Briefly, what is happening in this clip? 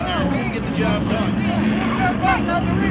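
Modified race car engines idling under scattered voices of people talking and calling out.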